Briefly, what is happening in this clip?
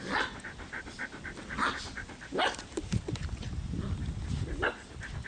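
Poodle puppies panting, with about seven short, sharp yips spread through.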